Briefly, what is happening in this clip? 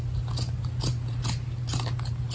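Pinking shears snipping through a scrap of coarse drop-cloth canvas.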